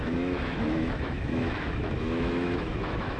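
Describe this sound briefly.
Dirt bike engine revving hard and backing off again and again.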